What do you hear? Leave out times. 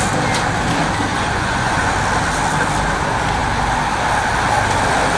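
A pack of road-racing bicycles riding past, tyres and drivetrains whirring in a steady rushing noise with a low rumble underneath.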